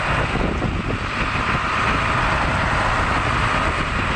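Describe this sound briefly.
Micro-bus motorhome driving along a dirt road: a steady, loud engine and road rumble with no let-up.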